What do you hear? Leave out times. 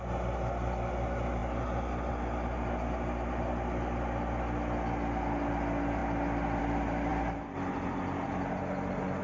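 1978 Fiat 480 tractor's diesel engine running steadily under load, driving a wheat thresher through its PTO, mixed with the thresher's own running noise.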